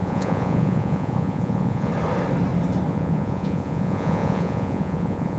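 Steady low mechanical hum and rumble of city background noise, with a few faint clicks.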